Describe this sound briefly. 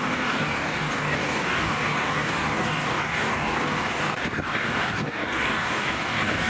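Fiat Uno driving at road speed, heard from inside the cabin: steady engine and road noise.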